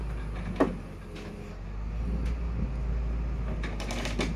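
Heavy truck engine running steadily, with a single sharp clack about a second in.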